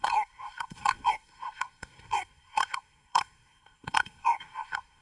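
A series of short squeaky chirps from a small animal, each falling in pitch, about two a second, with sharp clicks among them.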